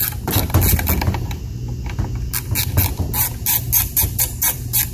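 Small ratchet wrench with a T30 Torx bit clicking rapidly as a screw is backed out, the screw that holds the speed sensor in a crankcase breather. The clicks come in two quick runs, about six a second, with a short pause between them.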